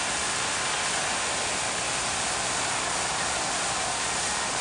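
Boxing arena crowd noise: a steady, even roar mixed with the hiss of an old broadcast recording, with no single shout or punch standing out.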